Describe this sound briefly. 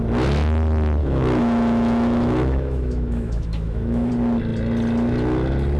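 Car engine revving and running under way, its exhaust piped out through a corrugated water hose. It is loud throughout, with the revs rising and falling several times.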